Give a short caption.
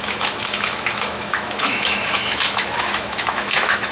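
Small mounting hardware and its packet handled by hand: irregular light clicks and brief rustles, like loose keyboard typing.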